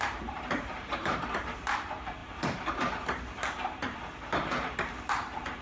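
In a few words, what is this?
table tennis ball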